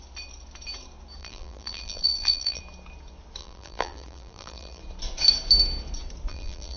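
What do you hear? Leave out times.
Amazon parrot chewing and snapping the wooden blocks of a hanging toy, with the toy's metal chain clinking and the pieces knocking together.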